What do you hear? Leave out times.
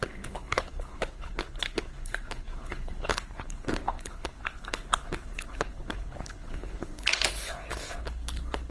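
Close-miked eating of ice cream bars: steady wet chewing and mouth clicks, with a few louder bites spread through.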